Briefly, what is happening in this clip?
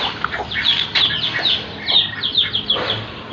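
A brood of chicks peeping without pause: many rapid, short, high chirps that slide down in pitch and overlap one another.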